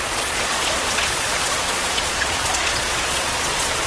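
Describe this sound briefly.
Steady falling rain: an even hiss of rainfall with scattered small drop ticks, from a rain soundscape.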